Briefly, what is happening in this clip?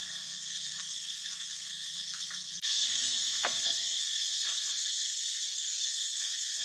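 Steady high-pitched chirring of an insect chorus.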